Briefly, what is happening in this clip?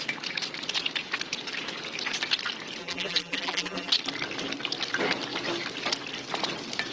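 Eggs deep-frying in a wok of hot oil.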